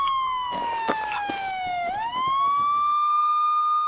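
Police siren wailing: a held tone that glides slowly down for about two seconds, swoops quickly back up and holds again.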